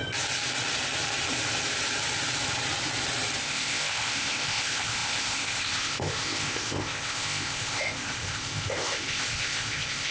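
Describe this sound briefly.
Boiled chickpeas frying with garlic and dried red chillies in a karahi: a steady sizzle under the scrape and tap of a spatula stirring against the pan.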